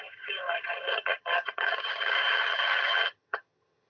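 A pull-string talking Butterbear toy speaks in a thin, tinny recorded voice through its small voice box. The voice gives way to a steady scratchy hiss, and a single click sounds near the end.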